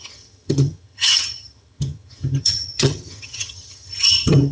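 Small steel rear-axle parts (nuts, spacers and the hub cup) being set down one by one on a concrete floor. The result is a series of separate metallic clinks and knocks, several ringing briefly, with the loudest near the end.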